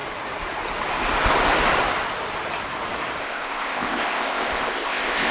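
Sea surf breaking and washing on a rocky shore, an even rushing that swells twice and then cuts off suddenly near the end.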